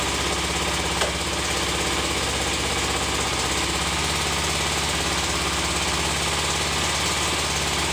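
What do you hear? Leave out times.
2007 Kawasaki Ninja 250's parallel-twin engine idling steadily, warming up just after a cold start from sitting a week.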